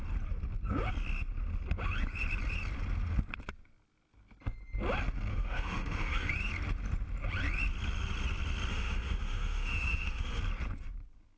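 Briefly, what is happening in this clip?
Radio-controlled car running with an on-board camera: its motor rises in pitch again and again as it accelerates, over steady tyre and road rumble.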